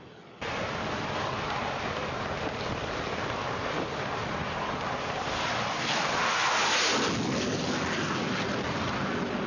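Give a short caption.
Northrop Grumman X-47B's turbofan jet engine running loud on an aircraft carrier's flight deck, in several spliced clips.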